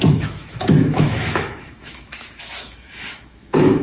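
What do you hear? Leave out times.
One-handed bar clamps being squeezed tight onto a wooden board.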